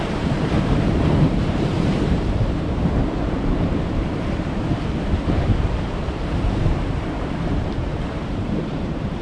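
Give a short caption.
Sea surf breaking and washing against rocks in repeated surges, with wind buffeting the microphone.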